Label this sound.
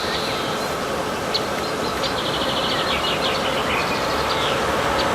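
birds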